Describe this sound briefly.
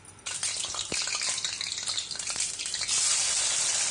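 Turmeric-and-salt-coated small prawns frying in hot oil in an iron kadai.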